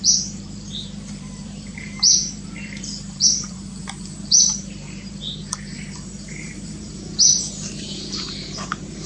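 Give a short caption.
A bird chirping.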